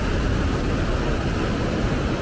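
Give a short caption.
Ocean surf breaking over a rocky shore, a steady wash of wave noise, with wind rumbling on the microphone.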